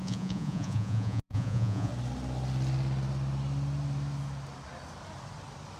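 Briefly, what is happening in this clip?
Road traffic passing on a busy street.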